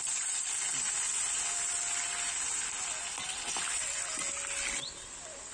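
Kohila (Lasia spinosa) sausages deep-frying in hot oil: a loud, dense sizzle that starts suddenly just under half a second in and drops away sharply about four and a half seconds in, with a couple of clicks of a metal slotted ladle against the pan.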